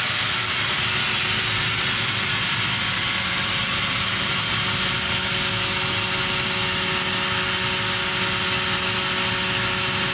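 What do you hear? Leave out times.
Atlas Copco ZT37 oil-free rotary screw air compressor running steadily with its outlet at about 8.6 bar. It makes a loud, even hiss with a constant hum of several pitches.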